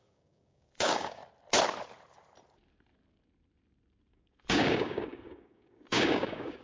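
Four shotgun shots at doves, in two pairs: two quick shots about a second in, then two more a little over a second apart near the middle and later part. Each shot rings off briefly.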